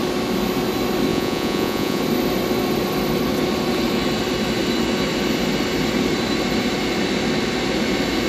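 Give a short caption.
Steady mechanical hum and whir with a steady tone from a vintage Fanuc 120iB welding robot and its RJ2 controller running as the arm moves, with no welding arc.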